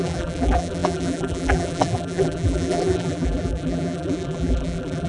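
Halved cherry tomatoes and tomato sauce sizzling in a frying pan as they are stirred with a spatula, with a few light clicks of the spatula against the pan in the first half, over a steady low hum.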